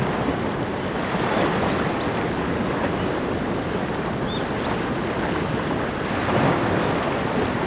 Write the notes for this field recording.
In the fishing port, Waves, Zoom H2n MS+XY